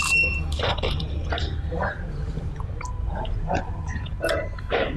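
A person chewing and eating close to the microphone: scattered small wet clicks and smacks from the mouth. A brief high tone sounds just at the start.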